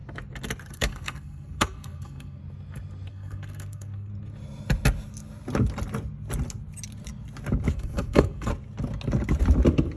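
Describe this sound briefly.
Keys jangling and a door lock being worked: a run of metallic clicks and clatters from the key, deadbolt and knob as a front door is unlocked and opened.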